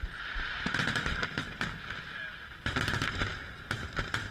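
Aerial firework shells bursting overhead: quick volleys of bangs and crackles about one second and three seconds in, then single sharp bangs near the end.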